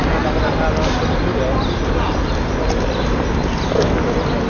Berlin: Vermessungspunkt Maybachufer / Bürknerstraße - Klangvermessung Kreuzkölln ::: 15.04.2011 ::: 11:48
Berlin, Germany, 15 April